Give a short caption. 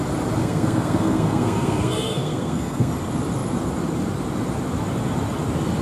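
WDM3D ALCO diesel locomotive's 16-cylinder engine chugging under load as it pulls a passenger train away, a steady low rumble.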